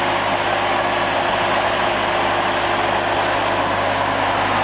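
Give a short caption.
Bobcat skid-steer loader's engine idling.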